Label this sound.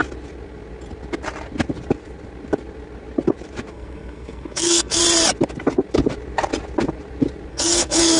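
cordless drill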